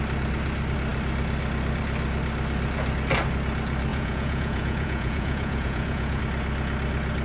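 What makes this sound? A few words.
truck engine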